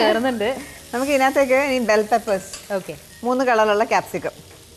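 Vegetables frying and sizzling in a pan on a gas stove, under a woman talking in several stretches.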